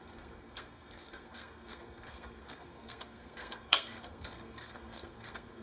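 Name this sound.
ratchet wrench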